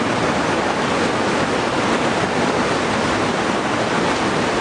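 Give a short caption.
Steady, unbroken rush of whitewater from a standing river wave breaking over a whitewater-park feature, with the river flowing at about 2100 cfs.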